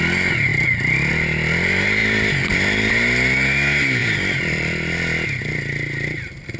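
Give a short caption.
Small motorcycle engine running low throughout.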